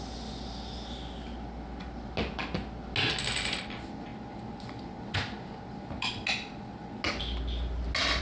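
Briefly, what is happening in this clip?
Chess pieces being moved and set down on a board.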